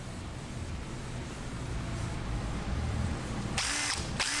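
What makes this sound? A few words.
drill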